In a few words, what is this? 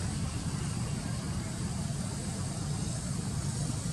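background rumble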